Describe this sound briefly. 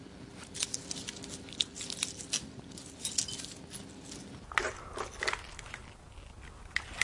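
Engine wiring harness being worked free: plastic connectors unclipping and the loom rustling and clattering against the engine, a string of short clicks and crackles.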